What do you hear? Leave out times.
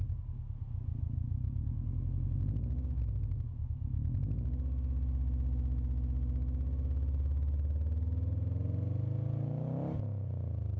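2015 Subaru WRX STI's turbocharged 2.5-litre flat-four through an Invidia N1 dual-tip exhaust, heard at the tailpipe.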